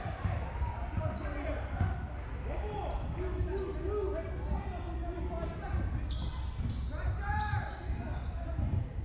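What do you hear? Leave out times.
Game sounds on an indoor basketball court: a basketball bouncing repeatedly on the hardwood, over near-continuous voices of players and spectators, with the echo of a large gym.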